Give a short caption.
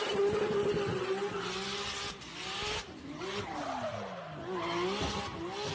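A Mk4 Toyota Supra doing donuts on concrete: its engine revs rise and fall again and again over the squeal of its spinning rear tyres.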